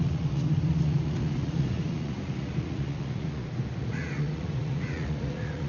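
A steady low mechanical hum, with a crow cawing three short times about four, five and five and a half seconds in.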